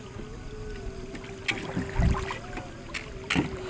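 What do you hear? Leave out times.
A fish spear jabbing into shallow seawater while a person wades: scattered short splashes and sloshes with low thuds, over a faint steady hum.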